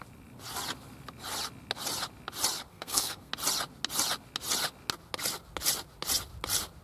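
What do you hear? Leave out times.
A flint flake scraping a wooden arrow shaft to reduce its diameter.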